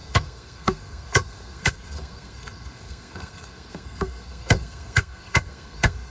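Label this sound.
saw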